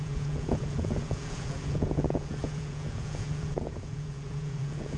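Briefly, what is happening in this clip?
Outboard motor running steadily as a boat trolls, a constant low drone, with wind buffeting the microphone and irregular knocks as the hull meets the chop.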